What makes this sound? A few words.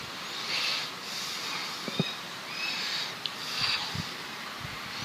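bird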